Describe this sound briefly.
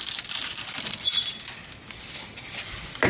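Seasoning shaken from a shaker bottle over raw Cornish hens in a disposable aluminium foil pan, with quick crackly rasps from the shaker and the crinkling foil.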